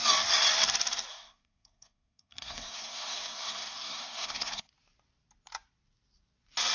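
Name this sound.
electric screwdriver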